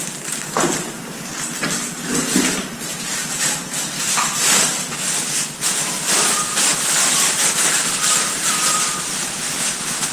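Irregular clicks, knocks and rustling from hands handling bike parts and packing material, with a faint thin tone for a few seconds midway.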